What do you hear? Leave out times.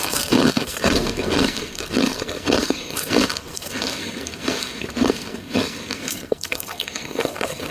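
Close-up crunching and chewing of carbonated ice.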